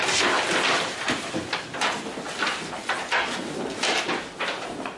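Paper handout pages being turned and rustled, a string of quick swishes and crinkles at irregular moments.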